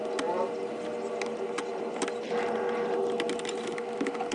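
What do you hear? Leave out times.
Scattered small clicks and taps of tools on a TV circuit board as a shorted capacitor is removed, over a steady faint hum.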